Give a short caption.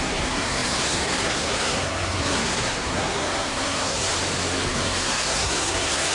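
Seawater churned up by a cruise ship under way, rushing and splashing steadily.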